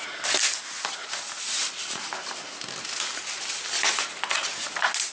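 Glossy paper pages of a trading-card game guide booklet being turned and handled, rustling and crinkling, with a louder rustle about half a second in.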